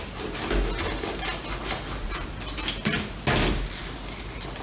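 Plastic packaging around a vacuum-packed ball of yarn rustling and crinkling as it is handled and torn open, in many short irregular rustles, with one sharper knock a little past halfway.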